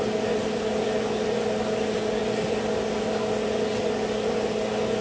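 A steady appliance hum of several even tones, with a few faint snips of scissors cutting through a thick hank of hair.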